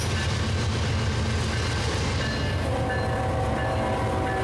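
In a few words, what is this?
freight train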